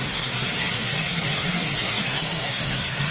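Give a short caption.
Steady rush of air over the canopy of a Duo Discus two-seat glider in fast cruise, about 110–115 mph, heard from inside the cockpit.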